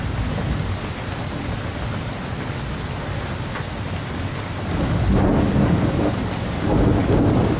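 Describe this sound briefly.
Steady rain with two long rolls of thunder.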